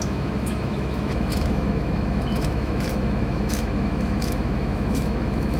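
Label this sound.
tap water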